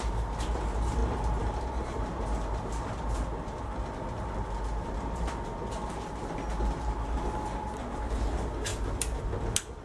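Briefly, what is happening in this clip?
Steady low rumble of a moving Indian Railways ICF air-conditioned passenger coach heard from inside, its wheels running on the rails.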